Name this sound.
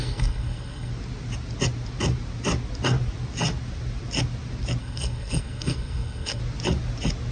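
dip pen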